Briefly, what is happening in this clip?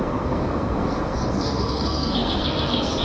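Steady low outdoor rumble.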